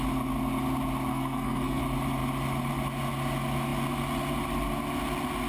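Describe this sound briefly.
Spec Racer Ford race car's four-cylinder engine running hard and steady.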